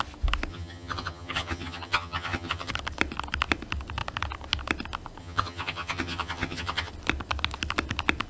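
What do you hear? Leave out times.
Fast, continuous typing on an NK65 65% mechanical keyboard with lubed Gateron Milky Yellow linear switches and OEM-profile PBT keycaps, making a dense stream of keystroke clacks.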